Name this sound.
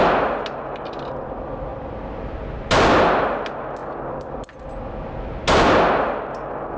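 pistol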